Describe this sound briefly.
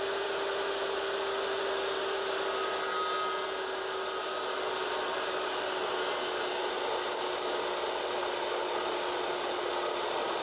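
Evolution S355MCS 14-inch dry-cut metal chop saw under heavy load, its carbide-tipped blade cutting through steel railroad rail: a steady whine over a dense grinding hiss.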